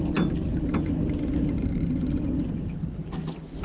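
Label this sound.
fishing reel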